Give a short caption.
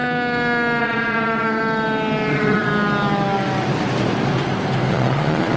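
Fire truck siren winding down in one long, slowly falling wail over a low engine rumble.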